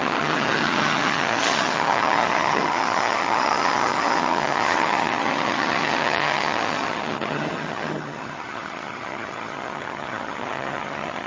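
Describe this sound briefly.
Diesel bus and coach engines running at a bus station, with a coach moving close by.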